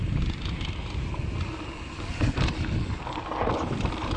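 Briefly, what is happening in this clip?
Wind buffeting the microphone and knobby tyres rolling over a dirt trail on a YT Capra enduro mountain bike, with scattered knocks and rattles from the bike.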